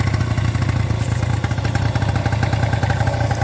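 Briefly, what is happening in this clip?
1986 Honda Spree's 49cc two-stroke single-cylinder engine idling steadily, still warming up after a cold start.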